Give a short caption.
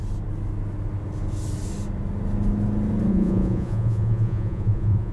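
Engine and road noise inside the cabin of a 2021 Mazda CX-5 with the 2.5-litre turbo four-cylinder, driving along at speed: a steady low hum over tyre noise.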